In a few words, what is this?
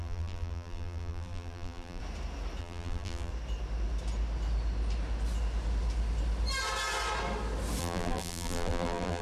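train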